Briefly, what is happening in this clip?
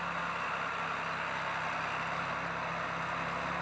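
John Deere 8300 tractor's six-cylinder diesel engine running.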